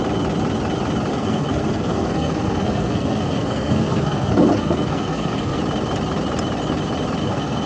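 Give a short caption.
A helicopter running steadily with a high whine.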